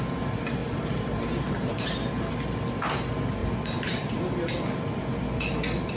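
Metal ice cream spades clinking and scraping on a frozen granite mixing slab as ice cream is chopped and mixed, with short sharp strikes roughly once a second.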